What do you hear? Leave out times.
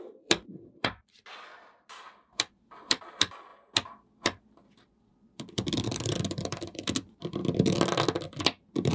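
Small magnetic steel balls clicking and snapping together as they are pressed into place, in quick irregular taps.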